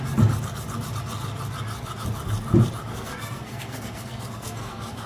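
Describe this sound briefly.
Oral-B manual toothbrush scrubbing teeth with rapid back-and-forth strokes, a wet scratchy rubbing.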